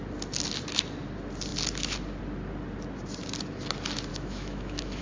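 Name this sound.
book pages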